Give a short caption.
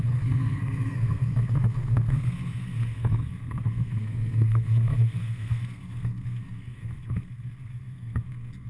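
Mazda Miata's stock 1.6-litre four-cylinder engine running hard while the car is drifted, its level surging up and down repeatedly.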